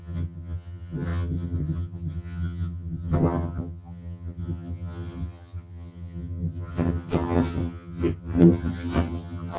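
Water lapping and splashing at the side of a small aluminium skiff, with wind on the microphone and irregular knocks from a rod and reel being worked. Near the end a fish splashes as it is lifted out of the water.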